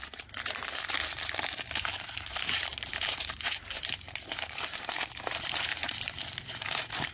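Foil wrapper of an Upper Deck Stature hockey card pack crinkling and crackling as it is twisted and torn open by hand at its crimped top, in a steady stream of small crackles and ticks.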